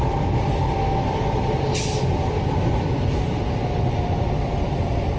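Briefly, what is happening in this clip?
Queensland Rail electric multiple unit running along the line, heard inside the passenger car.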